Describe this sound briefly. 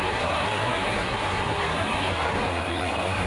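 Steady in-flight cabin noise of a KC-135 Stratotanker: airflow and jet engine noise under a constant low hum.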